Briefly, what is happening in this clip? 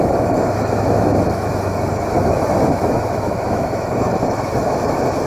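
Motorcycle engine running while riding at low speed, a steady low hum under a dense rumble of wind buffeting the camera microphone.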